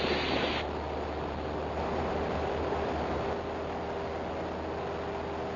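Steady drone of a Cessna 172's engine and propeller heard inside the cabin in cruise, a constant noise with a steady hum in it; the highest hiss drops away about half a second in.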